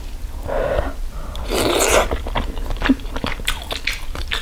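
A person eating close to a collar microphone: wet chewing and mouth clicks, with a short slurp about two seconds in.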